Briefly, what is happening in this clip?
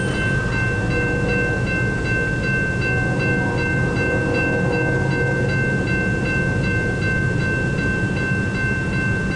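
Railroad crossing warning bell ringing continuously, signalling an approaching train, over a steady low rumble.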